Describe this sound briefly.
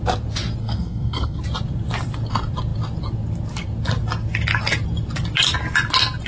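Boiled crab-leg shells cracked and snapped apart by hand, with close-up chewing between. The cracks come irregularly.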